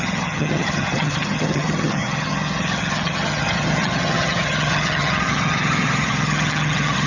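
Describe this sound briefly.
Mini power tiller's small air-cooled petrol engine running steadily under load as its rotary tines dig into dry soil, with a few sharp knocks.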